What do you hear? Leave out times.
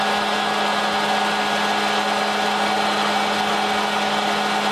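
Touchline electric hot-air snack maker's fan motor running with a steady hum and rush of air.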